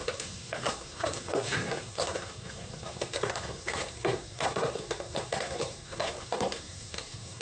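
Plastic toy dishes clattering and clicking as a capuchin monkey handles them in a toy play sink: a string of irregular light knocks.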